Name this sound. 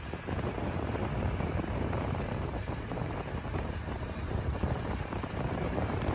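backhoe loader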